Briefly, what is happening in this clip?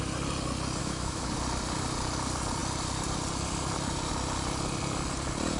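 Yamaha YZ250F four-stroke single-cylinder dirt bike engine under way, picked up by a helmet-mounted microphone, its pitch climbing several times as the rider accelerates and shifts. Wind noise on the microphone runs over it.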